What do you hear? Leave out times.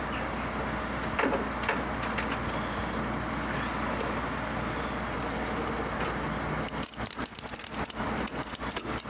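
Metal hooks and buckles of a wheel-lashing strap rattling and clinking.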